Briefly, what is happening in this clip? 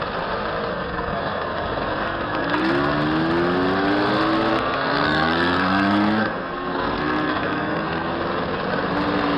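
Many classic motor scooter engines running and revving one after another as a column of scooters pulls away, with engine notes rising and falling over a steady mass of idling.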